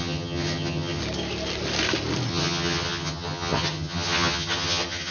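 Bubble-wrap plastic crinkling and crackling in irregular bursts as hands pull it off a cardboard box, over a steady low hum.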